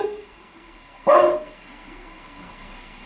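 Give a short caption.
A dog barking.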